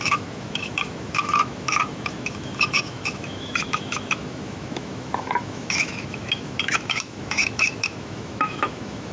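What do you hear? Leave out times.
A metal spoon scraping and clinking against an opened tuna tin and tapping on a glass bowl as the tuna is scooped out, in a run of irregular short clicks and ringing clinks.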